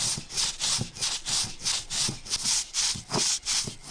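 Stone roller rubbed back and forth over a flat stone grinding slab, grinding roasted grated coconut and spices into a coarse paste, in quick, even strokes of stone scraping on stone.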